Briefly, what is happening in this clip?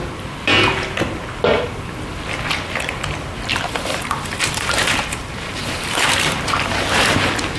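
Liquid sloshing and splashing in a large stainless steel basin as gloved hands stir chopped green onions and young radish greens through it, in irregular bursts.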